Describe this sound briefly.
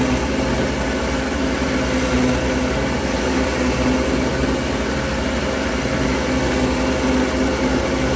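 Taurus 3 ring saw running steadily, a constant motor hum with hiss, as thick dichroic fused glass is pushed into its diamond-plated ring blade to cut it.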